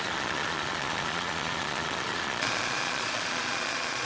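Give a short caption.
Heavy crane truck engines running steadily at a low, even speed.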